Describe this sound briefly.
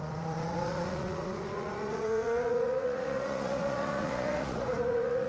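Prost Formula 1 car's V10 engine under way. Its pitch sags a little.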